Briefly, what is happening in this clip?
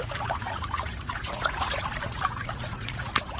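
Pool water splashing and lapping as a French bulldog paddles through it.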